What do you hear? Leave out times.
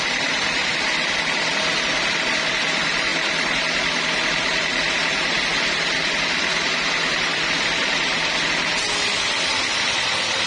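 Band sawmill running steadily, its band blade sawing through a teak log: an even, unbroken mechanical noise with no pauses or changes.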